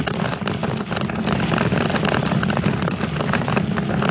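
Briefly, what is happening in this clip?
Steady rumble of a bicycle ride picked up by a camera mounted on the bike: road and wind noise, with many small rattles and knocks throughout.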